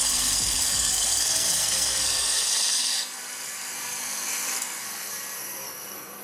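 A gouge cutting a small piece of ash spinning on a wood lathe, a loud steady cut that stops sharply about halfway through. The lathe then runs on alone with a quieter, steady hum.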